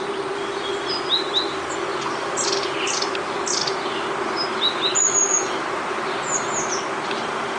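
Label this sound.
bird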